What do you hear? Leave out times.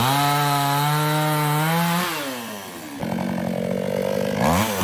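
Small two-stroke chainsaw, a New West 628, revving and cutting through sengon logs, its engine pitch rising, holding high in the cut and falling again several times.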